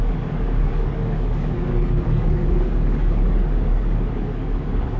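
Steady background noise: a low hum and a hiss with no distinct event.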